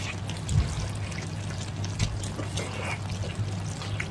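Close-up wet chewing and slurping of sauced shellfish, with many small smacking clicks, over a low steady hum.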